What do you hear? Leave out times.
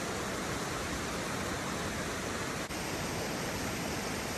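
Fish Creek Falls, a waterfall, rushing in a steady hiss of falling water.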